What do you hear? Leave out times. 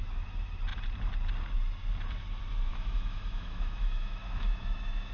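Motorcycle riding along a road: the engine's pitch rises and falls with speed, over a heavy low rumble of wind and road noise.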